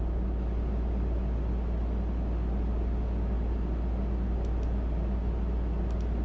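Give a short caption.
Steady low electrical hum and room noise.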